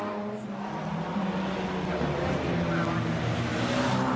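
Engine of an open-top classic sports car running as it approaches and drives past close by near the end, the noise swelling as it goes by.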